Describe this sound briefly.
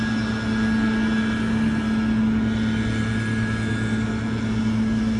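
A steady low mechanical hum, like a motor or engine running.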